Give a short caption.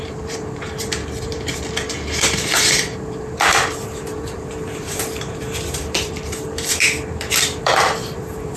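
Handling noise from unboxing a foldable phone: scattered taps, clicks and rustles of the phone and its packaging being handled, with a few sharper knocks.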